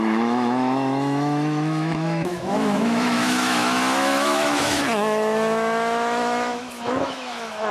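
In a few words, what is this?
rally car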